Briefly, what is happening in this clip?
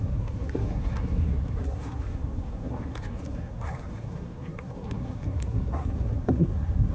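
An Oru folding kayak moving on calm water: a steady low rumble of wind on the microphone with water against the plastic hull and scattered small knocks and ticks.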